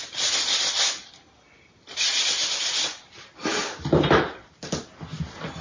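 A small painted wooden block hand-sanded with sandpaper: several separate rasping strokes, each about a second long, with a louder knock about four seconds in.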